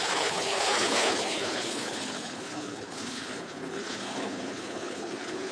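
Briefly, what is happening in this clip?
A pack of dirt-track stock cars racing at full throttle.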